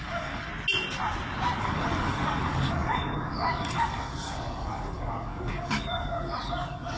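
Busy street bustle with a sharp clack about half a second in and a few short, falling high-pitched squeals, over low background voices.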